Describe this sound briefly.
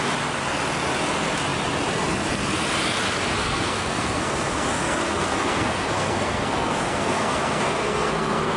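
Beechcraft King Air 350i's twin Pratt & Whitney PT6A-60A turboprops climbing out after takeoff.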